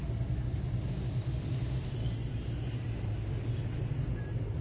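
Steady low rumble of a car driving, its engine and tyre noise heard from inside the cabin.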